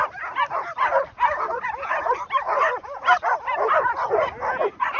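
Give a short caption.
A large pack of dogs barking and yipping all at once, many overlapping calls forming a continuous chorus.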